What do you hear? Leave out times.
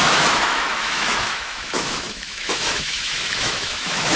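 Small Black Sea waves washing up onto a pebble beach.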